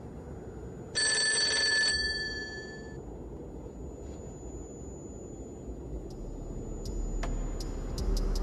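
A telephone bell rings once, about a second in, a bright metallic ring of about a second that fades out. Under it a low rumble slowly builds, and a few sharp clicks come near the end.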